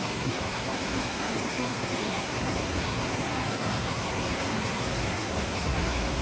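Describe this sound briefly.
Steady rushing of a tall waterfall, an even hiss of falling water.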